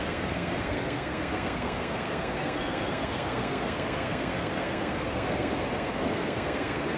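River water rushing in a steady wash, the river running fast and churned up after a night of rain.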